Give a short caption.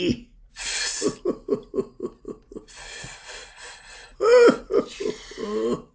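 Improvised wordless vocal sounds from men's voices: breathy hisses and gasps.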